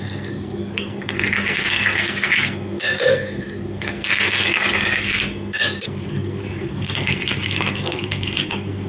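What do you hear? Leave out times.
Metal spoon clinking and scraping against a glass baking dish as chopped walnuts are spooned out and scattered over soaked güllaç sheets, with many sharp, short ringing clinks. Between the clinks there is soft rustling as the thin sheets are handled and pressed down.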